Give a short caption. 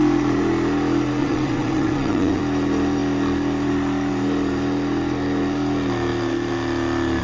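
Circular saw running under load as it cuts through a post, its motor note steady with slight dips in pitch.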